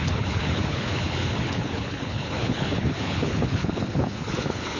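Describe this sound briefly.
Strong wind buffeting the microphone, with choppy waves breaking and washing against the rock boulders of a seawall.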